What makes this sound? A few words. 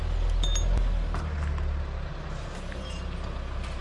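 engine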